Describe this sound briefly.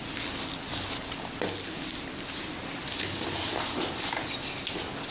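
A wooden spoon stirring a crumbly, damp corn buñuelo dough in a bowl.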